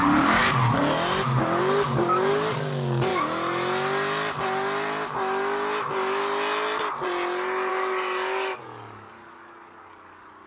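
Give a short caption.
1969 Pontiac LeMans with a swapped-in 6.0-litre LS V8 and X-pipe exhaust doing a burnout.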